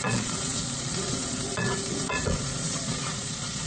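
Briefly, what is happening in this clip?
Diced tomatoes, onions and bacon bits sizzling in a frying pan with a steady hiss, while a metal spatula and fork stir them, knocking and scraping against the pan at irregular intervals.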